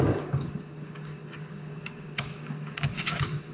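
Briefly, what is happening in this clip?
Light clicks and knocks of an MSD distributor and small parts being handled on a table.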